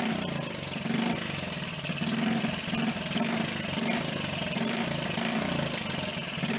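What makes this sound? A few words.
motorcycle engine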